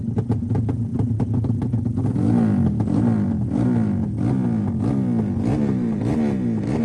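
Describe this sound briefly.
A drag-race motorcycle accelerating away, its engine note falling and fading into the distance.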